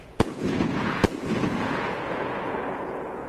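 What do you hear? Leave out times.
A 37 mm consumer firework battery firing.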